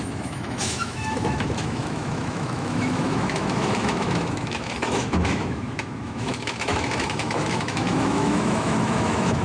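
Side-loading garbage truck running close by, its engine going steadily, with a few knocks.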